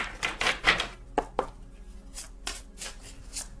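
A deck of tarot cards being shuffled by hand: an irregular run of quick clicks and slaps of card against card.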